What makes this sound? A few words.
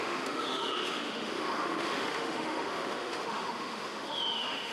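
animal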